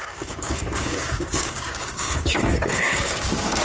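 Hand rubbing and pressing on a taillight assembly's plastic housing and foam gasket: faint scraping and rustling with a few light knocks, the clearest about halfway through.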